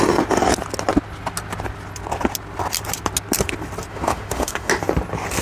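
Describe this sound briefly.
A cardboard parcel being cut open with a snap-off utility knife.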